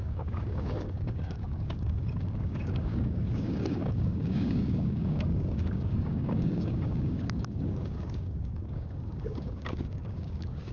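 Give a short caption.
Wind rumbling on a handheld camera's microphone, with small handling knocks and rustles and a couple of brief stretches of indistinct chatter from people close by.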